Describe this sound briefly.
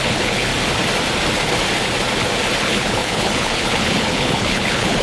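Heavy rain falling, a steady, even hiss that does not change.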